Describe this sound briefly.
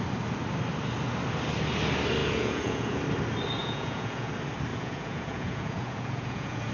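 Street traffic going by, with a few short horn toots and people talking in the background.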